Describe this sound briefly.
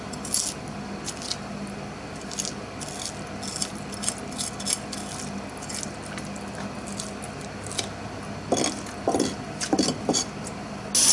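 Kitchen tap water running into a stainless-steel sink as a gutted mackerel is rinsed under the stream.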